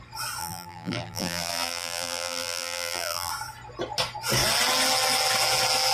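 Small cordless electric screwdriver running twice for about two seconds each, backing out the screws of an LED TV's timing control board. Each run starts just after a click and its whine falls in pitch as the motor stops.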